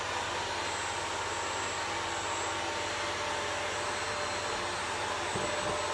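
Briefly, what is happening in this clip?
Bissell CrossWave wet-dry floor cleaner running steadily in rug mode, its suction motor and brush roll working over a carpet rug, with a constant whine over the rushing air.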